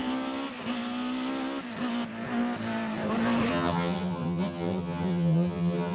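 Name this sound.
race car engine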